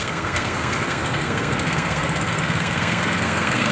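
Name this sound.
water pump engine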